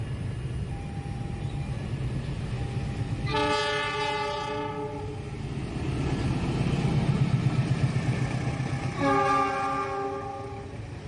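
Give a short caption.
Diesel-hauled passenger train passing a level crossing.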